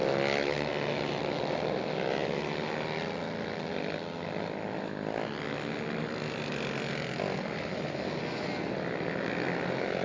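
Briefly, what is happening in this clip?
Racing ATV (quad) engines revving hard, their buzzing pitch rising and falling over and over as the machines speed up and back off.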